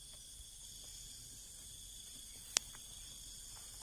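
Night insects, crickets among them, keeping up a steady high-pitched chorus, with one sharp click nearly three seconds in.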